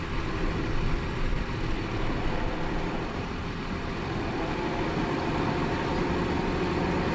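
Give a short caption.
Diesel engine of a Vredo VT4556 self-propelled carrier running steadily while its raised bunker tips chicory roots into a lorry trailer, the roots rumbling as they fall.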